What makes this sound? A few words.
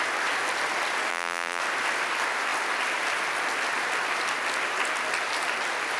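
applause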